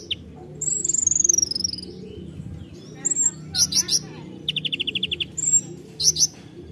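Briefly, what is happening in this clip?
Male Van Hasselt's sunbird (kolibri ninja, 'konin') singing.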